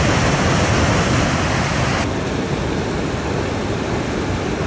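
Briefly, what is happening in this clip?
Tahquamenon River's Lower Falls cascade and rapids rushing.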